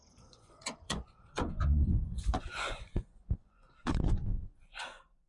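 A person climbing into a car: a series of sharp clicks and knocks, rough rustling and handling noise, and a heavy thump about four seconds in as the car door shuts.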